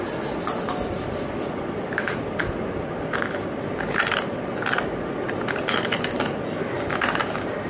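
Fingers picking and scraping at the hard, woody shell of a wood apple, making irregular small clicks and crackles, with the sharpest click about halfway through.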